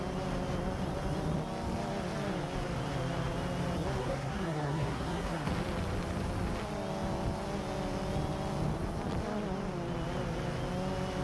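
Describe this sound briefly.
A camera drone's motors and propellers buzzing steadily as it flies.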